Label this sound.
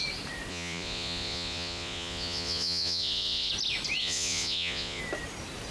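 songbird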